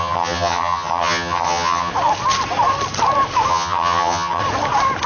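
A pack of beagles baying as they run a rabbit's trail: short rising-and-falling calls, about three a second, overlapping from more than one dog. Footsteps rustle through tall dry grass.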